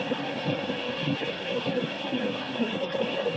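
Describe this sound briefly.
Gas brazing torch burning with a steady hiss and a rough low crackle.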